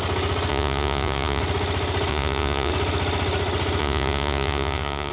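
An engine idling steadily, with an even, rapid pulse.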